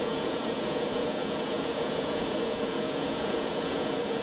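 A steady machine drone, even and unbroken, dipping slightly near the end.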